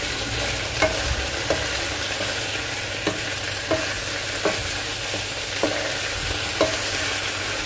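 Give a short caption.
Beef and sliced vegetables sizzling in a hot oiled non-stick wok while a wooden spatula stirs them, with scattered scrapes and taps of the spatula on the pan.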